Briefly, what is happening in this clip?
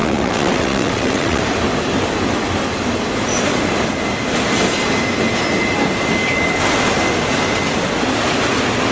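Union Pacific autorack freight cars rolling past at close range: a steady rumble and rattle of steel wheels on the rails.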